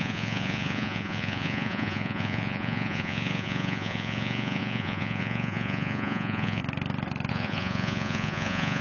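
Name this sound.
lawn mower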